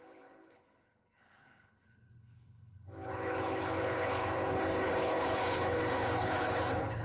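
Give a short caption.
BNSF diesel freight locomotive sounding its horn for a grade crossing.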